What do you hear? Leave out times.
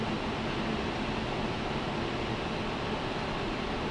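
Steady rushing noise inside an airliner's flight deck on final approach: airflow and engine noise with a faint, even hum underneath.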